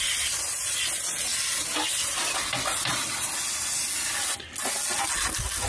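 Water from a garden hose's pistol-grip spray nozzle hitting the underside of a riding lawn mower and splashing, a steady hiss. It stops for a moment about four and a half seconds in, then starts again.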